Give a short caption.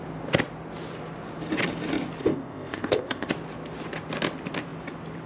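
Scattered clicks, light knocks and rustles as a motorcycle tank bag on its quick-release mount is pushed and the handlebars are turned against it.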